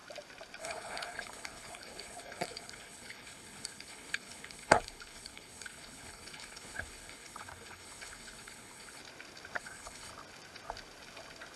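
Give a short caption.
Underwater recording through a speargun-mounted camera's housing: a faint steady hiss broken by sharp single clicks and knocks from the gun and diving gear being handled.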